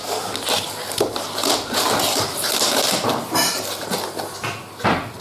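Plastic toy train track pieces clicking and knocking on a wooden floor as they are handled and pushed together: a quick run of clicks over the first few seconds, then one more knock near the end.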